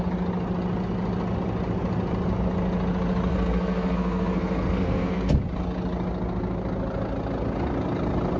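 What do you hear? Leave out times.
Scania P124L 420 truck's 12-litre straight-six diesel idling steadily.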